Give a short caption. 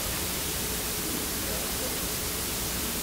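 Room tone.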